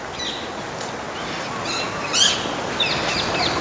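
Small birds chirping faintly over steady outdoor background noise, with a short call about two and a half seconds in and a run of quick chirps near the end.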